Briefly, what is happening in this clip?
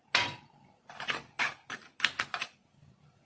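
A ladle scraping and knocking against a ceramic dish and crab shells as crab curry is spooned in.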